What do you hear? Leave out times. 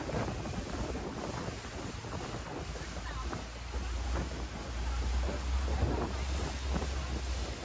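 Wind buffeting the microphone in gusts over the steady rush of water along the hull of a longtail boat under way.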